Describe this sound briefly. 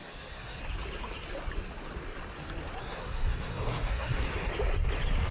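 Creek water running over a shallow stony bed, steady throughout.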